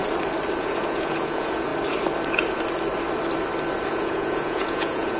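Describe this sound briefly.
Curry simmering in a pan with a steady bubbling, while a wooden spoon stirs the meat; a few light knocks of the spoon against the pan.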